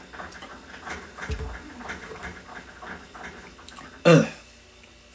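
A person drinking from a plastic soda bottle. There is a low thump about one and a half seconds in. About four seconds in, after the sip, comes a short, loud vocal exclamation like an 'ahh', falling in pitch.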